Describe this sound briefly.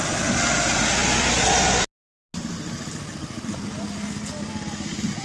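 Steady outdoor background of passing motor vehicles, with indistinct voices now and then.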